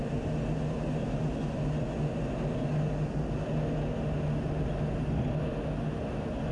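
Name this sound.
jet engine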